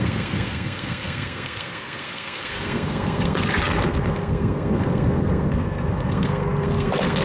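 Wind on the microphone and choppy water splashing around an inflatable kayak, growing louder about three seconds in, when a steady low hum joins. Two short, sharp splashes stand out over it.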